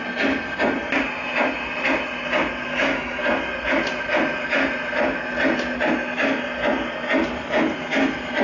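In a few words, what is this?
model train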